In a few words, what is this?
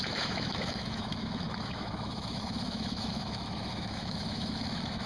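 outboard motor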